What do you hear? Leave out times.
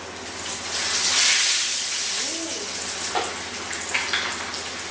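Kitchen sounds.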